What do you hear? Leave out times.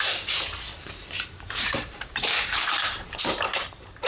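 Workshop handling noise.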